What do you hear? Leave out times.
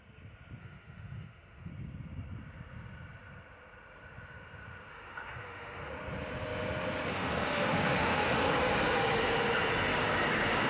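Coal train of loaded open freight wagons running past on the rails.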